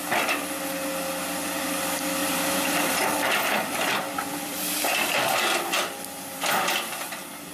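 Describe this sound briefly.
Komatsu PC200 hydraulic excavator's diesel engine running with a steady hum while the bucket digs through and drags garbage, with repeated clanks, knocks and crunching of refuse and debris throughout.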